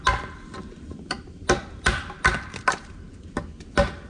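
Hatchet striking a wooden pole in a series of sharp, ringing knocks. One blow comes at the start, then after a pause a run of strokes follows at about two to three a second.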